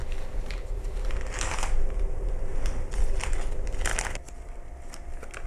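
Rustling and crinkling handling noises, two louder rustles about one and a half and three and a half seconds in, with a few light clicks between.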